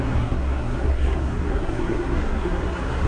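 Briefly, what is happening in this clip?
Yurikamome rubber-tyred automated guideway train running, heard inside the car: a steady low rumble with a motor whine that rises slowly in pitch.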